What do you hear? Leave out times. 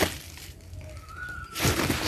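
Rustling and crinkling of fluted pumpkin (ugu) leaves and vines as a hand pushes through the foliage.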